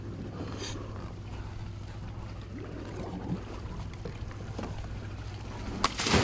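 Steady low hum of a dive boat's engine idling. About five and a half seconds in, a loud rush of water and bubbles lasts a second or two as the divers go into the water and descend.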